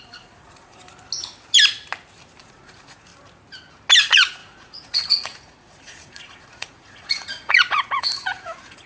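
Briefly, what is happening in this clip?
Parrots squawking.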